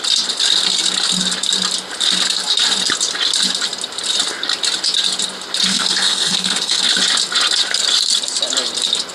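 Water running from an outdoor standpipe tap and splashing irregularly onto the concrete and metal vessels below, a crackling, clinking patter that eases off at the end.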